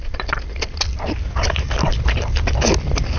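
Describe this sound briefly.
Close-miked chewing and wet mouth sounds of someone eating Indian sweets: many small clicks and smacks over a steady low hum.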